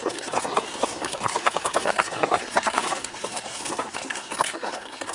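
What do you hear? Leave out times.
Mountain bike rolling over a rough, stony dirt track through dry grass: a dense, irregular clatter of knocks and rattles from the bike, with the tyres crunching over the ground, over a steady hiss.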